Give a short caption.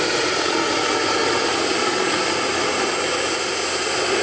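Radio-controlled scale Lama helicopter with a model turbine.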